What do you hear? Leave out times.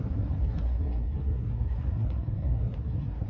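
Lorry engine and road noise heard from inside the cab while driving, a steady low rumble.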